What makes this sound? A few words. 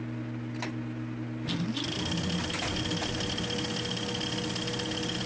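hum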